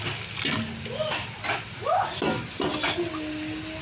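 A few sharp knocks and clinks of cookware at a metal wok, three in all, with faint pitched calls or voices in the background.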